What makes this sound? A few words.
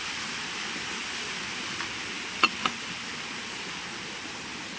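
hiss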